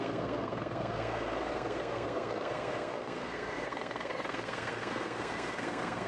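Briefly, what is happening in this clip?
Mil Mi-24P helicopter in low flight: heavy main-rotor noise over the steady high whine of its turboshaft engines.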